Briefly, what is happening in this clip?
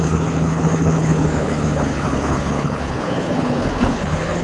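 John Deere 1110D forwarder's six-cylinder diesel engine running as the loaded machine drives and works its crane. The engine speed shifts up and down several times.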